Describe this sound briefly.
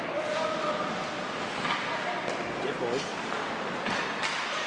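Ice hockey game in an indoor rink: voices of players and spectators calling out throughout, with several sharp knocks of pucks, sticks or bodies against the boards.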